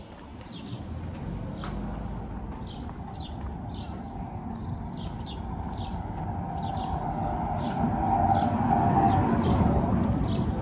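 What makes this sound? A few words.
car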